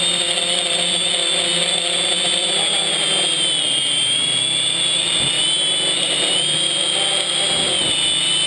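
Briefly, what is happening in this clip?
FPV quadcopter's electric motors and propellers whining, recorded from the camera on board. A high tone and a set of lower tones waver up and down together as the throttle changes during agile flying.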